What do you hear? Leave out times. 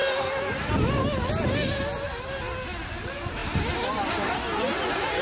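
Several nitro RC off-road cars' small glow-fuel two-stroke engines running at once, their high whines rising and falling as they accelerate and back off around the track.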